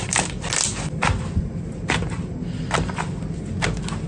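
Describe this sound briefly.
Thick white slime being stretched, folded and pressed by hand, giving irregular sharp crackling pops, sometimes single and sometimes in quick clusters, with quieter spells between.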